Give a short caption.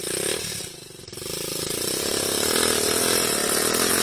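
Motorcycle engine revving up and easing off again and again while riding a dirt trail.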